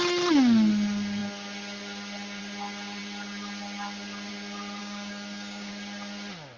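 Brushless 2206 2150KV motor spinning a 6x4.5 two-blade prop on a thrust test stand, driven by a ZTW Spider Pro HV 20A ESC: a steady whine with many overtones drops in pitch about half a second in as the throttle steps down from about 12,300 to 7,100 RPM. It holds there, then winds down and stops near the end.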